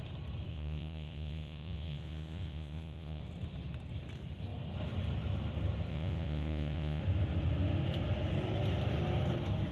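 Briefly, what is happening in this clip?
Bus engine and road noise heard from inside the moving bus.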